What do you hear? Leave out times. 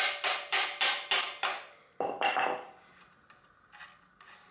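Metal tools on a bicycle bottom bracket.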